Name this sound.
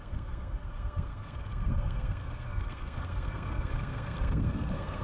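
RC boat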